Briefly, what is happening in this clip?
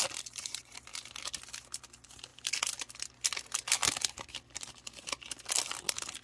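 Foil wrapper of a trading card pack being torn open and crumpled by hand.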